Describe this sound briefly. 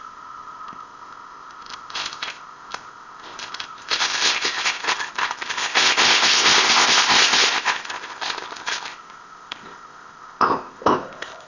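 Instant ramen seasoning packets crinkling and being torn open by hand.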